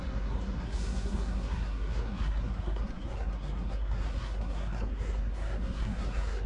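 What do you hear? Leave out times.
Kenworth K200 cabover's Cummins diesel engine heard from inside the cab as the truck slows to low speed.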